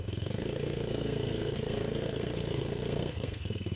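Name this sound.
motorcycle engine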